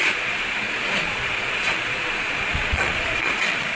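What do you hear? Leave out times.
A spoon tapping and scraping against a plastic food container while a creamy mango mixture is spread over graham crackers.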